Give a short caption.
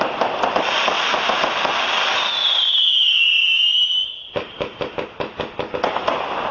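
Consumer firework cakes firing: a rapid string of launch shots and aerial bursts.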